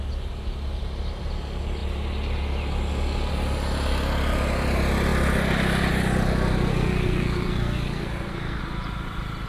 Zhanqian Rd., Zuoying Dist., Kaohsiung City - Early morning street
Early morning street, Traffic sound, birds sound
Binaural recordings, Sony PCM D100+ Soundman OKM II